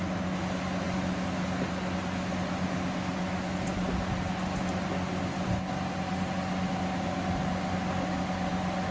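A steady mechanical hum with a low tone and a higher tone over a hiss, typical of a running fan or household appliance. A few faint clicks come from a knife cutting potato chunks by hand over a steel plate.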